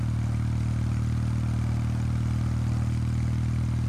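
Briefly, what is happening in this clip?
Kawasaki W800 Street's air-cooled 773 cc parallel-twin engine and stock exhaust running at a steady, unchanging engine speed, with no revving or gear changes.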